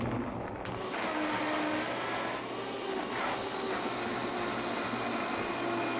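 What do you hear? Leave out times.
High-speed countertop blender starting up and blending frozen banana, frozen blueberries and almond milk. The contents are pushed down with the blender's tamper.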